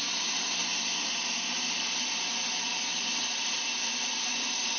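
Fog machine running, a steady hiss of fog being forced through a homemade vortex fog chiller and escaping its unsealed seams, with a faint buzz underneath.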